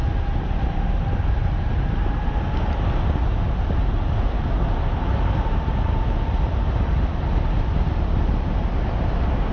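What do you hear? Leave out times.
A 3,000-watt electric bike riding at speed: steady wind rumble on the microphone with a thin, high motor whine that drifts slightly in pitch and fades in and out.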